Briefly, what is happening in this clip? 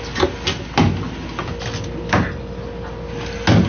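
A heavy kitchen knife chopping raw gazami (swimming) crabs on a wooden cutting board: about ten sharp knocks at irregular intervals as the blade cracks through shell and strikes the board. A faint steady hum runs underneath.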